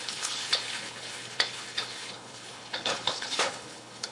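Wooden spatula scraping and knocking against a wok as chicken and vegetables are stir-fried, over a steady sizzle. The sharp scrapes come irregularly, roughly once a second.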